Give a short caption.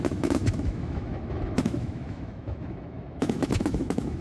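Aerial fireworks display.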